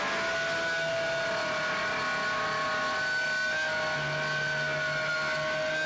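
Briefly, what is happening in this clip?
Live band's distorted electric guitars holding long, sustained notes over a dense wash of noise.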